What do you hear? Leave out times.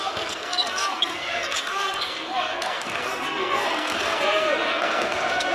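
Basketball being dribbled on a hardwood gym floor during a game, over the steady voices and shouts of players and spectators.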